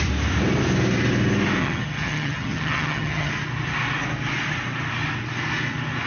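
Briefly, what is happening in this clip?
Stepper motors driving a homemade CNC plasma table's gantry along its metal rails: a steady motor hum whose pitch shifts as the axes change speed, with the rumble of bearing rollers running on the tubing.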